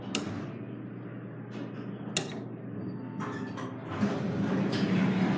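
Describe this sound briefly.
Elevator cab sound.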